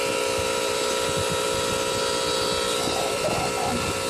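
Cartridge tattoo pen machine running, its motor giving a steady hum.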